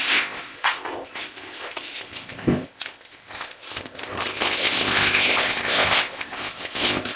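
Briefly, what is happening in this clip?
Wrapping paper being torn and crumpled off a gift box by hand, in irregular rips and crinkles.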